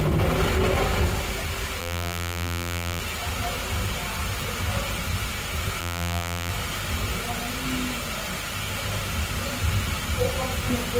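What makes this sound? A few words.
vehicle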